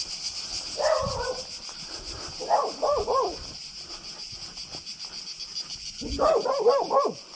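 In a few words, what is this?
dog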